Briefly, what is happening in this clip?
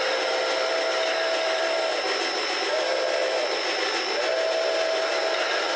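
Sound-equipped model steam locomotive blowing its chime whistle in the grade-crossing pattern, long, long, short, long.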